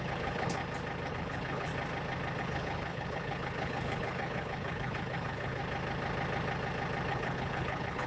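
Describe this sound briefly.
An engine idling steadily.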